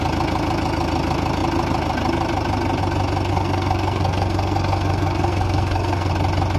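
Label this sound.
tractor engine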